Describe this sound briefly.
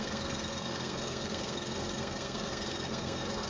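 Dental drill in short, broken bursts.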